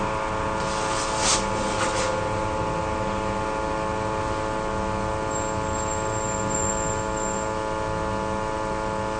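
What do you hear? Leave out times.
A tram's electrical equipment humming steadily as the tram stands still: a chord of steady tones over a soft low pulsing, with a few faint clicks.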